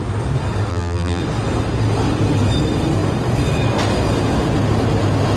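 Chicago 'L' elevated train running on the steel elevated tracks overhead: a loud, steady noise with faint high wheel squeals about two and a half to three and a half seconds in.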